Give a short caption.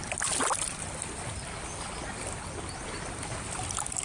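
Shallow sea water lapping and splashing against rocks at the shoreline.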